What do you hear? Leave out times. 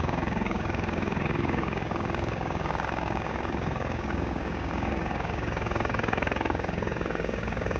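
Firefighting helicopter hovering low over the lake with its rotor and engine running steadily while it refills through a snorkel dipped in the water. The rotor downwash throws up spray.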